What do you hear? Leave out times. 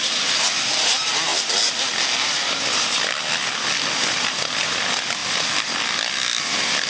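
Off-road race motorcycle engines running and revving on a dirt trail, with a dense steady rushing noise.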